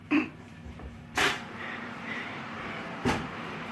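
Oven door and a baking dish being handled at the oven rack: a knock, then a sharp clank about one and a half seconds in, and another knock near the end, over a faint steady hum.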